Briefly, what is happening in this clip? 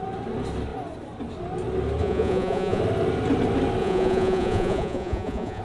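Daimler Orion 07.501 CNG city bus with a Cummins Westport ISL G natural-gas engine: a loud swell of engine and road noise.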